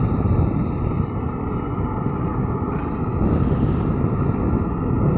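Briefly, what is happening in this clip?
LiuGong crawler excavator's diesel engine running under load as it digs and swings soil into a dump truck.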